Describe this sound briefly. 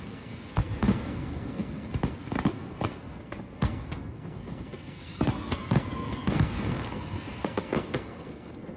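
Fireworks display: aerial shells bursting in a rapid, irregular series of bangs over continuous crackling.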